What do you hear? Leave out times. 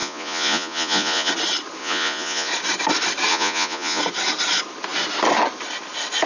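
A pad of 00 steel wool rubbing pale boiled linseed oil into the carved timber drawer front of a c.1900 Singer treadle sewing machine cabinet, in repeated back-and-forth strokes.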